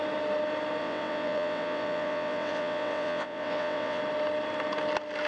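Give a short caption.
Cat M316D wheeled excavator with a tree-cutting head on its boom cutting through a tree's limbs.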